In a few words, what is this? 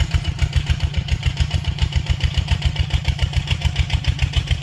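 tractor engine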